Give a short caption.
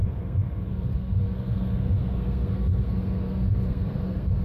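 Jet airliner cabin noise while taxiing: a steady low engine rumble with a steady mid-pitched hum running through it.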